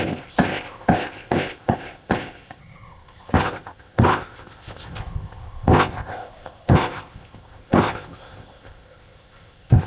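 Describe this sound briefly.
A cleaver chopping through a raw rack of goat ribs on a round wooden chopping block.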